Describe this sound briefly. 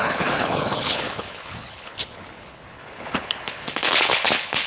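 Small category 1 consumer firework going off.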